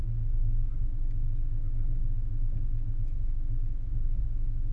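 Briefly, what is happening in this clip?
Car engine idling while stopped.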